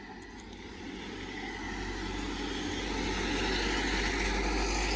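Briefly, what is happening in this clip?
A truck passing on the road close by.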